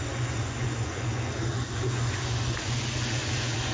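A steady low mechanical hum under a constant hiss, with a couple of faint clicks a little past the middle.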